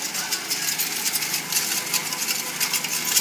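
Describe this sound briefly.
Vertical stainless-steel colour mixer running with a load of powder: a steady motor hum under a dense crackling hiss as the paddle churns the powder around the steel drum.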